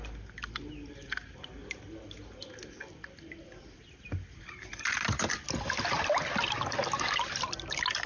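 A few faint small clicks, then about five seconds in, water starts running and splashing.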